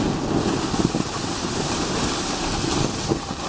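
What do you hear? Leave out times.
Wind rushing and buffeting over the camera microphone of a skier going downhill, mixed with the scrape of skis sliding on the snow. The noise is loud and uneven, surging and dropping throughout.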